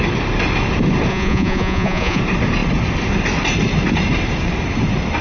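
Passenger coaches of an arriving train rolling past: a steady rumble of wheels on rails, with a few sharp clicks from the wheels, the clearest about a second apart near the end.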